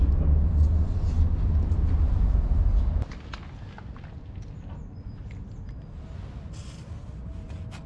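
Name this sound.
paint marker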